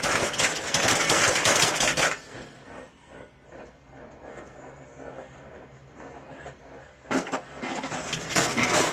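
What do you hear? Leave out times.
Girak six-seater gondola heard from inside the cabin as it arrives at the station: a steady low hum with two loud stretches of mechanical rattling and clatter from the detachable cam grip and carrier running through the station machinery.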